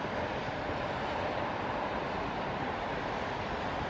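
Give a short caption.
Steady hiss and rumble of highway traffic on wet pavement, tyres swishing through standing rain water.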